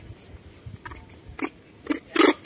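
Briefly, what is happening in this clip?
Two baby macaques squealing in a string of short, shrill calls as they tussle with each other.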